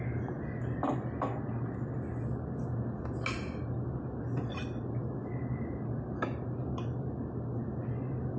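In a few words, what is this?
cutlery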